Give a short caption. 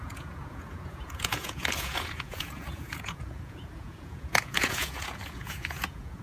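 Crinkling and rustling of a paper seed packet as a hand reaches in for green bean seeds, in short scattered bursts.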